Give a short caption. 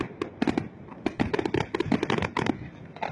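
Fireworks display: a dense, continuous barrage of bangs and crackling pops from many shells bursting at once.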